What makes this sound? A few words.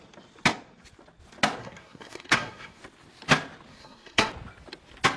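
knocks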